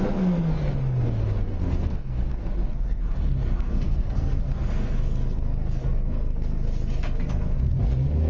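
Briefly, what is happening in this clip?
Škoda Felicia's engine heard from inside the cabin while the car is driven hard through a slalom course. The revs climb and drop again and again.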